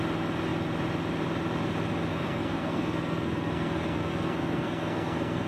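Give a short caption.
Engine and propeller of a single-engine propeller aircraft running steadily in flight, heard from inside the cockpit as an even, unchanging drone.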